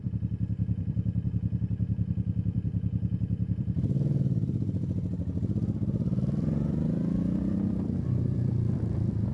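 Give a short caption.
Motorcycle engine running under way, its revs rising and falling several times.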